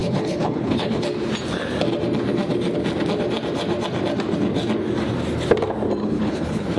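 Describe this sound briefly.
Wooden axe handle clamped in a vise being shaved with a 4-in-1 rasp: steady scratchy rasping of wood.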